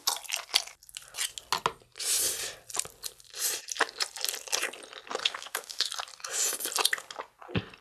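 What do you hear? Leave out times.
Close-miked eating sounds: chewing with wet smacks, crunches and clicks as spicy instant noodles are eaten, with a few short pauses between mouthfuls.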